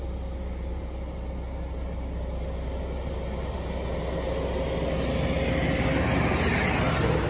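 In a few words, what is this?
car engine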